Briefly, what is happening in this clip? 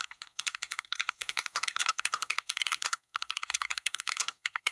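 Mechanical keyboard with Gateron Yellow linear switches and GMK Pulse keycaps being typed on quickly and continuously, a fast stream of key clacks. It is a plate sound test: the same board is heard first with a POM plate.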